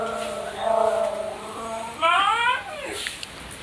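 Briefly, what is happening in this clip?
A dog vocalizing in play: a sharp bark.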